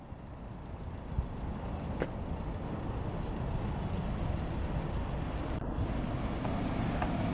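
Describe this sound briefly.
Ford Transit Custom van doors being handled.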